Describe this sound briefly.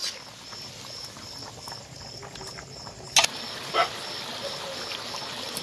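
A kadai of curry bubbling at a simmer over a wood fire.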